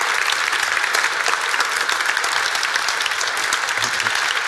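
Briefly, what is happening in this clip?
Audience applauding.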